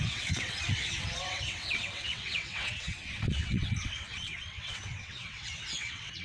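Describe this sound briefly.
Many small birds chirping and twittering together in the trees at dusk.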